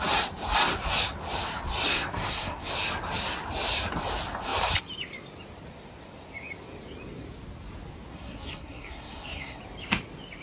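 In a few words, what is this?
paintbrush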